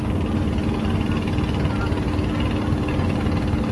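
Boat engine idling with a steady, even hum.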